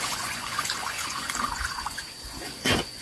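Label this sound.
pouring water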